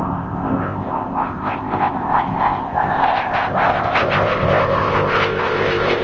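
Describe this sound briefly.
MiG-21 fighter's turbojet engine running at high power during a flypast.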